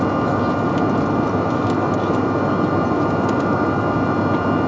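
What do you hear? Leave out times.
Jet airliner's engines and airflow heard inside the passenger cabin during the climb after takeoff: a steady rushing drone with a constant high whine over it.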